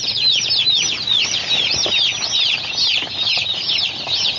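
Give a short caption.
A pen of many broiler chicks peeping nonstop, with high-pitched chirps overlapping into a continuous chorus.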